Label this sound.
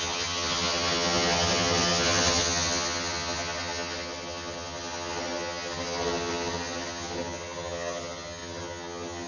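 ornithopter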